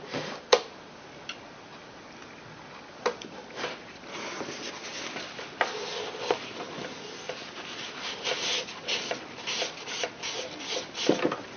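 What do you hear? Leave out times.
A small hammer tapping a metal T-nut into a drilled hole in a plywood panel: a few sharp taps.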